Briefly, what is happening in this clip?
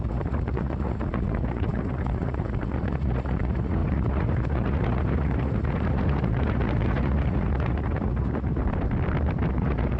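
Wind buffeting the microphone of a moving vehicle, over steady engine and road noise.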